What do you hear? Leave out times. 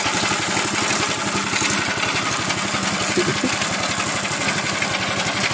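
Small water-pump engine of a homemade mini tractor running steadily as the tractor drives over dirt, its pitch wavering briefly a few times.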